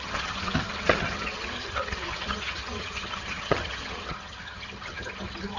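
Small whole fish frying in hot oil in a metal wok: a steady sizzle, broken three times by a sharp click or pop.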